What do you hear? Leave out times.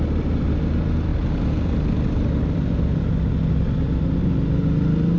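BMW R1250GS boxer-twin engine running through an SC-Project SC1-R GT exhaust while riding. The pitch climbs and drops back several times as the bike accelerates and shifts through the gears.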